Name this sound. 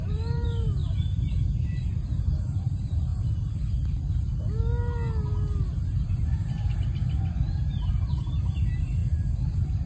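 cat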